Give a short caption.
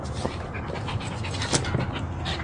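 Small dogs panting in quick short breaths.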